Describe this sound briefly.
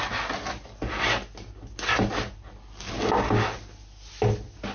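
Chef's knife cutting stale, crustless bread into small pieces on a cutting board.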